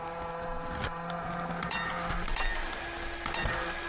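Sharp metallic clanks over a steady low hum. There is one strike just before two seconds in, one about halfway, and a close double strike at about three and a half seconds, each with a short ringing tail.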